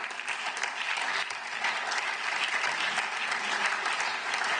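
Members of parliament applauding: many hands clapping in a dense, even patter.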